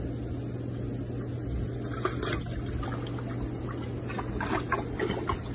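Hot tub jets churning the water over a steady low pump hum. A sharp splash comes about two seconds in, then smaller irregular splashes as a puppy paddles in the water, and the sound stops abruptly near the end.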